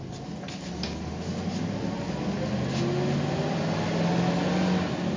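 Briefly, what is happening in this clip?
PAZ-32054 bus engine heard from inside the cabin as the bus pulls away.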